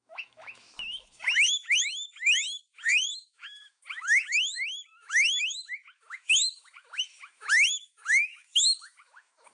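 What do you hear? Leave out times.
Guinea pig wheeking.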